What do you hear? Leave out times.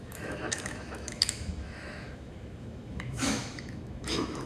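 A small dog licking and smacking its lips around a medicine dropper.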